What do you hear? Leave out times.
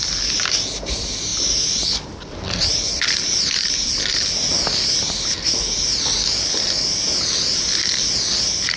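Aerosol spray-paint can hissing in long, steady sprays.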